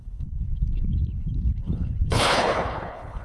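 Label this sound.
rifle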